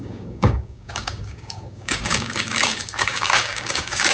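Foil Pokémon booster pack wrapper being crinkled and torn open: a dense run of crackles starting about two seconds in, after a single tap near the start.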